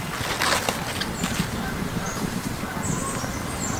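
Steady outdoor garden background with a few faint, brief high bird chirps.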